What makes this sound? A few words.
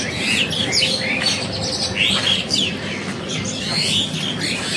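birds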